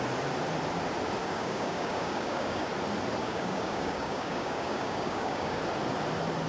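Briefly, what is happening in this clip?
Steady rushing noise on the open deck of a moving cruise ship: wind over the microphone mixed with water rushing along the hull.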